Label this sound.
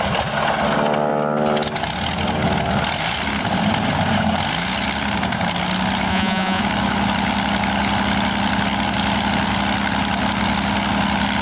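aircraft engine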